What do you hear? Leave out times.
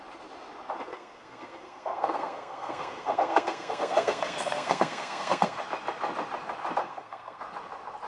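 JR West KiHa 120 diesel railcar running past, its wheels clacking over the rail joints.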